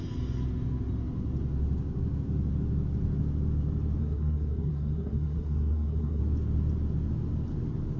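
Steady low rumble of a car's engine and tyres heard from inside the cabin while driving along a road.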